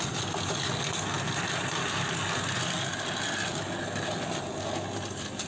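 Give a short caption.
Battery-powered toy train running on plastic track: a steady motor whir with clicking and rattling of wheels and cars over the track joints.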